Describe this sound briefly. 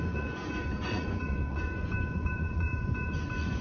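Freight cars of a BNSF mixed freight train rolling past at speed: a steady rumble of steel wheels on rail.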